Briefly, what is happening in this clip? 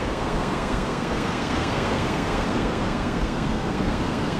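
Mediterranean surf breaking and washing ashore in a steady rush, with wind rumbling on the microphone.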